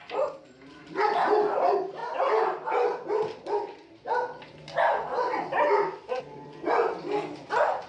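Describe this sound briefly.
Dog barking over and over, in runs of quick barks with short pauses between.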